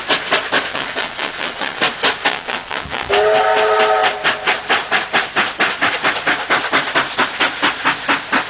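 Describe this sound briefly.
New South Wales 36 class 3642 and 59 class 5910 steam locomotives double-heading up a steep grade, working hard with a fast, even beat of exhaust.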